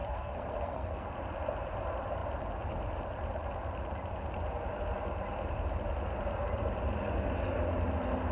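An engine idling steadily, a low rumble that grows slightly louder in the second half.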